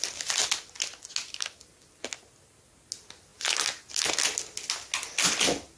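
Paper wrapper of a bar of soap crinkling and rustling as it is handled, in two spells of sharp crackles.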